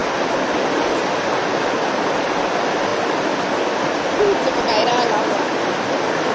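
Shallow stream running steadily over rocks, with a brief faint pitched sound about five seconds in.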